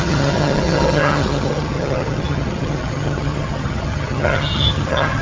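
A dog barks in short calls, once about half a second in and twice near the end, over wind rumble on the microphone and passing street traffic.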